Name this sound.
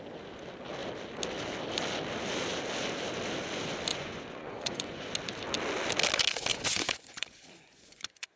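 skiing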